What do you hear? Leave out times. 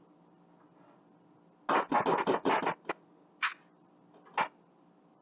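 Kitchen cookware and utensils clattering as they are handled.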